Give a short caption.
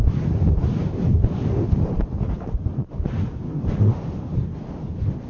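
Fingers scratching and rubbing fast and hard over a furry windscreen fitted on a condenser microphone, giving a dense, rumbling scratch right on the mic.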